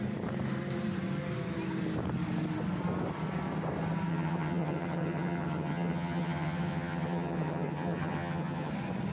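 A pack of junior banger racing cars lapping a shale oval, several small engines running together in a steady drone, their pitches rising and falling as the cars accelerate and back off.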